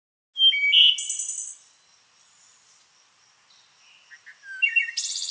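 Birds chirping in two short spells of high, quick calls and trills, one about half a second in and another near the end, with faint chirps between.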